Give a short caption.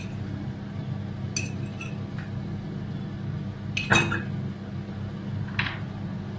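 Metal spoon clinking lightly against a glass of milk as it is dipped in and lifted out.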